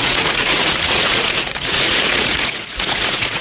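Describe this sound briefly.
Paper hamburger wrappers, napkins and a paper fast-food bag crumpled and rustled by hand as the leftovers are packed away, in irregular bursts of crinkling.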